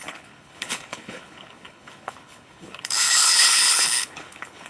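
Fishing reel's ratchet buzzing in two bursts of about a second each, as a fish pulls line off the spool on the take. A few faint clicks come before.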